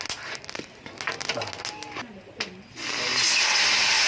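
A red-hot forged rebar sword blade being quenched in a water trough: a loud steam hiss starts about three seconds in and cuts off suddenly. Before it comes a run of sharp clicks.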